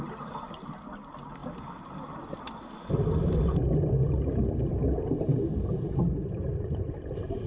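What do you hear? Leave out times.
Underwater scuba sounds: a diver breathing through a regulator, with exhaled bubbles gurgling past the camera.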